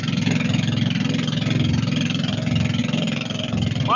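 Outrigger boat's engine running steadily under way, an even low rumble with a steady hiss of wind and water above it.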